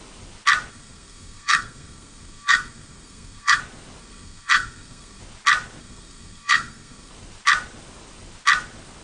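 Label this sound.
clock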